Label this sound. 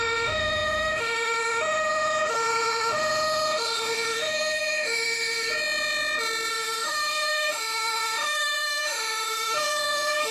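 siren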